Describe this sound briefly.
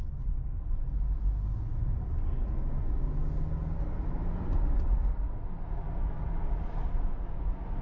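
A car driving: steady engine and road rumble.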